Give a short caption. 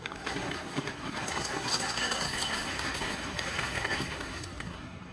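Granola clusters poured from a plastic bag into a ceramic bowl, a dense clattering rattle of pieces landing.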